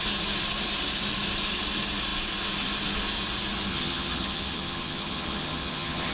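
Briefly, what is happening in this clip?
Steady hiss of a saucepan of melting snow heating on a lit gas stove burner.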